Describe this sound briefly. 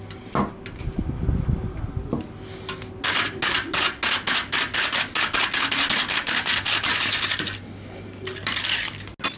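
Fork tines stabbing repeatedly through aluminium foil stretched over a glass bowl.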